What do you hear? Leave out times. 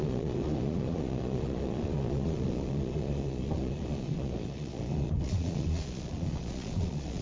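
Steady rumble of an R142 subway car running on the rails, heard from inside the car, with a few sharp clanks.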